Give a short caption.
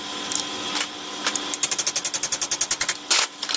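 A hammer tapping a steel tube to drive the pistons into an aluminium Wilwood four-piston brake caliper held in a bench vise. Scattered single knocks come first.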